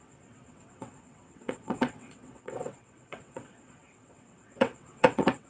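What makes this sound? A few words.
lure making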